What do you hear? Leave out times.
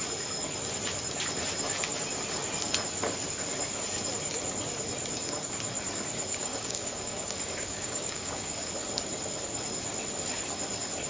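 Crickets chirping in a steady, high, rapidly pulsing trill, over scattered pops and crackles from a wood fire.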